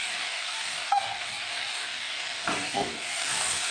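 Potatoes, onions, tomatoes and green chillies sizzling steadily in oil in a metal pan, while a metal spatula stirring them scrapes and knocks against the pan, most clearly about three seconds in.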